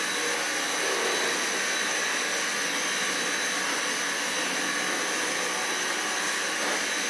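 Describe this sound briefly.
Cordless stick vacuum cleaner running steadily on the floor, its motor giving a steady high whine over the rush of air.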